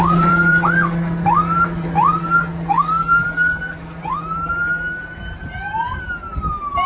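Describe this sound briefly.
Police sirens on passing patrol vehicles, two or more sounding at once.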